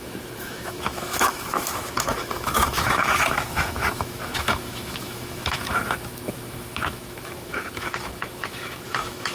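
Hands handling small soft plastic fishing lures and their packaging: scattered light clicks, taps and rustles, with a short spell of rustling about two and a half seconds in.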